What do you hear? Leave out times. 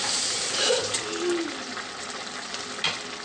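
Pot of rice and pigeon peas boiling hard, a steady bubbling.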